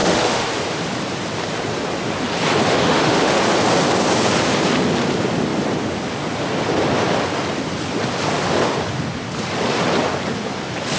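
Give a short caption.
Ocean surf.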